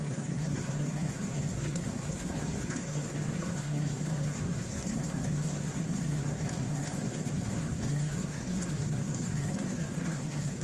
Soundscapes > Nature
WATRMisc-Samsung Galaxy Smartphone, CU Water, Flowing, Motor, Running Nicholas Judy TDC
Water flowing with motor running. Recorded at Green Top.